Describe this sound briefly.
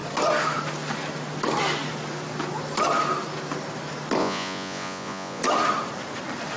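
Tennis rally.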